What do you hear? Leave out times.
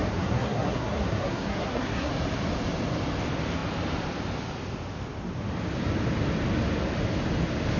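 Ocean surf.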